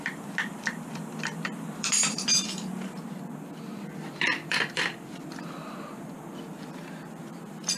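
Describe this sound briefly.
Metal clinks and clatter as a screwdriver works the handle screws of a scrap chrome kitchen tap and its metal parts knock together.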